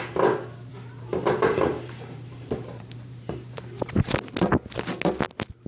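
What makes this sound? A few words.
knocking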